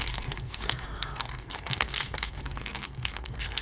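A foil trading-card pack wrapper crinkling and tearing as it is pulled open by hand, a dense run of small, sharp crackles.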